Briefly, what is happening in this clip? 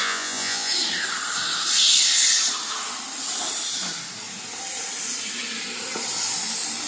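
Oxy-fuel gas cutting torch hissing as it cuts through a thick metal drum.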